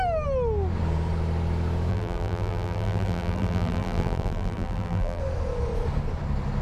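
Scania 112 truck's six-cylinder turbo diesel heard from inside the cab, running steadily under way. Its note steps to a new pitch about half a second in and again near the end. A short falling tone sounds just after the start, and a fainter one near the end.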